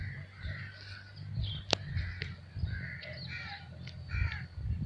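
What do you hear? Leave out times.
Birds calling one after another in short, harsh calls, over a low rumble that swells now and then.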